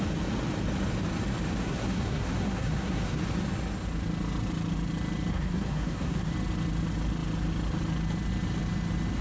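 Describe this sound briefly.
Helicopter engine and rotor running steadily, a loud, even drone.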